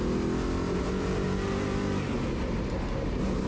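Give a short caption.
Off-road 4x4's engine revving hard as it accelerates over the course, its pitch climbing and falling again and again with throttle and gear changes, heard from inside the cabin.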